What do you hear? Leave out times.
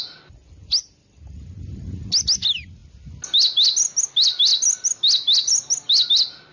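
Gelatik batu (cinereous tit) singing as a lure call.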